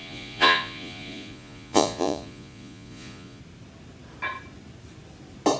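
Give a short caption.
Two 8 kg kettlebells clinking metal on metal during double half-snatch reps: about four sharp clinks, some doubled, each with a brief ring.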